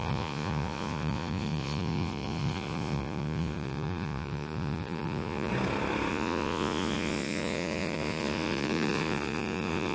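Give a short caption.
Small go-kart engines running as karts lap the track, their pitch rising and falling with the throttle.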